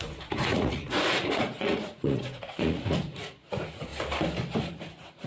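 A cardboard box being opened by hand: scissors cut along the packing tape, then the cardboard flaps are pulled open, with irregular scraping, rustling and sharp knocks of cardboard and plastic packing. The sharpest knock comes right at the start.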